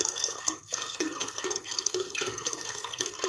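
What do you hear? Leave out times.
Milk pouring in a thin stream from a carton into a pan of milk: a steady splashing trickle.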